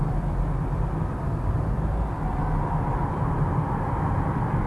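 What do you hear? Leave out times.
Car driving on city streets: a steady low rumble of road and engine noise.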